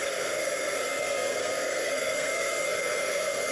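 Stampin' Up! heat tool (a craft heat gun) running steadily, blowing hot air to dry damp, ink-stamped watercolor paper: an even rushing hum with a faint high whine.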